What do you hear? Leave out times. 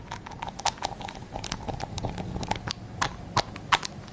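Close-up ASMR hand sounds.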